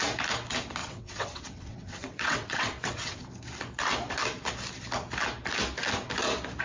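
Tarot cards being handled and drawn from the deck: a run of light, irregular clicks and taps, about three a second.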